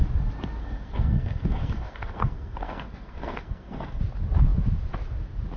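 Footsteps on a dirt-and-gravel track, about two steps a second, from someone walking with the camera, over a low rumble on the microphone.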